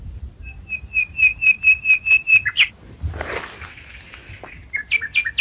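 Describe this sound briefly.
Wild bird calling from the trees: a quick run of about ten sharp, evenly repeated notes.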